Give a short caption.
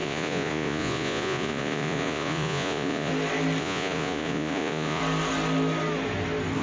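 Race Ace monster truck's engine revving hard while it spins donuts on the dirt floor.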